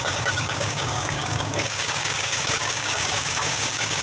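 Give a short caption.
Stir-frying in a wok: chopped garlic, onion and ginger sizzling in hot oil, with a metal spatula scraping and clicking against the pan.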